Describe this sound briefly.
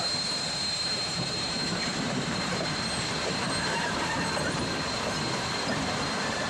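Union Pacific 844's two water tenders rolling slowly past on steel wheels: a steady rumble and rattle of wheels on rail, with a thin, steady high squeal over it.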